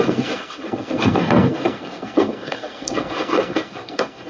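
Irregular knocks, clicks and rubbing of a plastic water tank and a corrugated plastic filler hose being handled as the hose is pushed onto the tank's fitting. The sharpest knock comes about one and a half seconds in.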